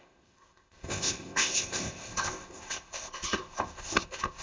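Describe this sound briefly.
Metal tools clinking and scraping against a motorcycle wheel and tire during a tire change.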